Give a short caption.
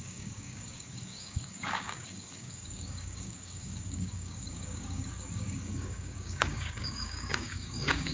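Insects keeping up a steady high-pitched drone.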